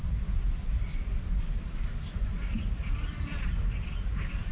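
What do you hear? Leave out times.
Outdoor insect chorus: a steady high hum, with short trains of rapid chirps that come and go over it, and a low rumble underneath.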